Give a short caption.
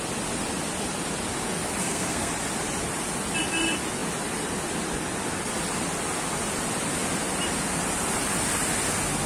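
A flash-flooded river rushing in a steady, unbroken noise of churning water.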